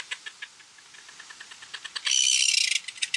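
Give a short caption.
Seagull calls.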